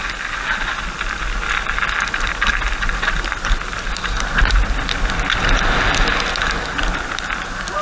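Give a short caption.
Mountain bike riding down a snowy dirt trail: wind rumbling on the microphone over tyre noise and the rattle of the bike on bumps, with a few sharp knocks.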